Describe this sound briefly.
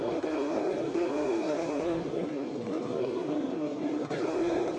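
Simulated engine sound from an Associated ESS-One sound unit on board a Tamiya Lunch Box RC truck, revving up and down over and over as the throttle changes, over a steady rushing noise.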